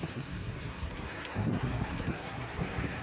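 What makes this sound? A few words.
wind noise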